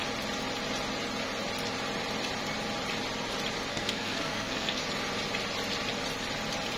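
Steady slow rain falling on tree leaves: an even hiss of rain with the odd single drop ticking out of it.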